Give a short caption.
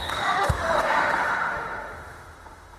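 Volleyball play in a large sports hall: sharp thuds of the ball being struck and bouncing, mixed with players' voices calling out, all echoing in the hall.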